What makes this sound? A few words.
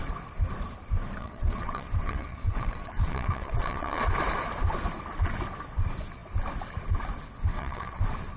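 waves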